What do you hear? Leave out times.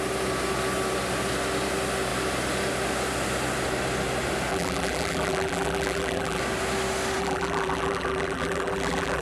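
Heavy road-paving machinery running steadily: an asphalt paver's diesel engine and a dump truck working at close range, with a constant whine over the engine noise.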